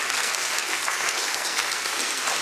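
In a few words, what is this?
applause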